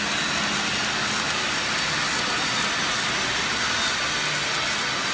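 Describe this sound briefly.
Welding arc of an automatic CNC seam welder fed by a Fronius power source, burning steadily as the torch travels along a stainless steel seam: a loud, even hiss.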